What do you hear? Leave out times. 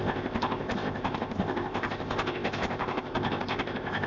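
BR Standard Class 7 'Britannia' steam locomotive 70013 Oliver Cromwell working hard at the head of its train, heard from a carriage window with the rush of the train's passage on the microphone. Through it runs a constant rapid clicking: char thrown out of the smokebox pelting the camera.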